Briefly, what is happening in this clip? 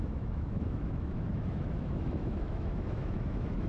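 Steady road and wind noise from a moving car, with wind rumbling on the microphone.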